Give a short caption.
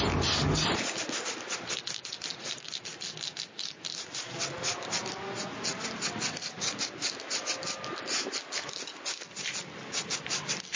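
Aerosol can of primer spraying in short bursts, with stretches of rapid rattling as the can is shaken to mix the paint.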